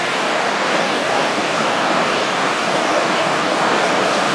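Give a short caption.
A 15-inch gauge steam locomotive hauling coaches, heard as a steady rushing noise of its exhaust and wheels on the rails that grows gradually louder as it approaches.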